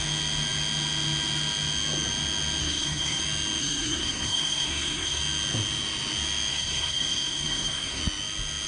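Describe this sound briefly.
Electric deep-drop fishing reel's motor whining steadily as it winds a heavy fish up from the bottom, labouring under the load, over a low steady hum.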